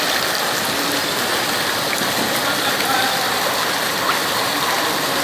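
Steady hiss and swish of floodwater, with faint scattered ticks.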